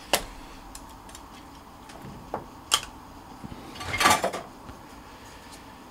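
Trading cards in clear plastic sleeves and top loaders being handled: two sharp light clicks about two and a half seconds apart, then a short plastic rustle about three and a half seconds in as a card is set on the stack.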